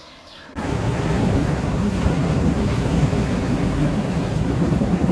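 A bird chirps faintly for about a second, then loud wind buffets the microphone over waves breaking on a rocky shore, starting suddenly and running on steadily.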